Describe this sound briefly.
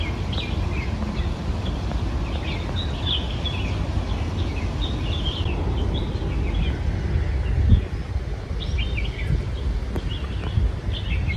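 Small birds chirping in short, scattered calls over a steady low outdoor rumble.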